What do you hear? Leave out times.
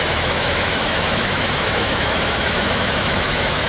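Water pouring down a stepped rock waterfall: a steady, even rush.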